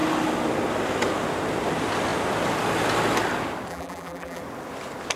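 Steady rushing noise on an open bridge that swells, holds, and dies away about three and a half seconds in, with a few faint clicks near the end.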